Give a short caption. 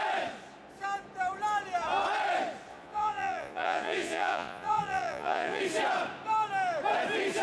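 Large crowd chanting a slogan in unison.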